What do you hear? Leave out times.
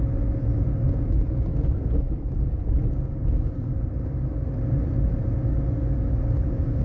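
Car driving slowly along a town street, heard from inside the cabin: a steady low rumble of engine and tyres.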